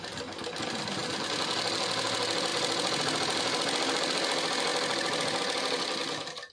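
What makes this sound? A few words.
sewing machine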